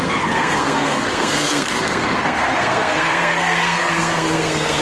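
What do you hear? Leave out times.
Mitsubishi Lancer Evolution rally car drifting sideways through a tarmac corner: the turbocharged four-cylinder engine revs up and down as the tyres skid.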